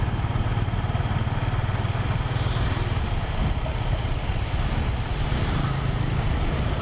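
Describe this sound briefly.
Motorcycle riding along at a steady speed: the engine running evenly under a steady rush of wind and road noise.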